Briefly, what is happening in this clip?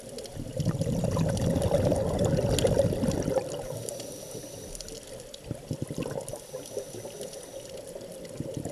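Scuba diving regulator breathing underwater.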